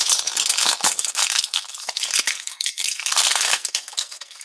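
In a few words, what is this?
plastic wrap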